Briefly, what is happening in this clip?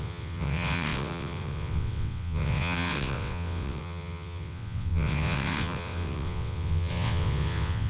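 Maserati Levante SQ4's twin-turbo V6 free-revved over and over through an IPE catback exhaust with its valves open.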